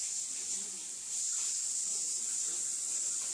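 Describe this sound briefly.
Shiba Inu rolling and wriggling on her back on carpet: her fur scrapes against the pile in a steady rubbing hiss that swells and fades with each wriggle.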